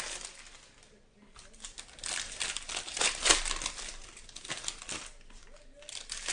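Foil wrapper of a Panini Prizm football card pack crinkling and tearing as it is pulled open by hand, loudest about halfway through, with more crinkling near the end.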